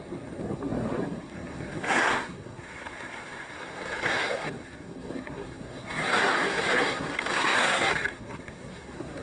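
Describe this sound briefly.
Skis sliding over groomed snow.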